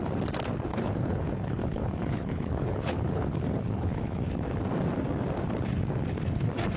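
Steady wind noise on the microphone over the rumble of a mountainboard's pneumatic tyres rolling fast on asphalt downhill, with a few brief clicks.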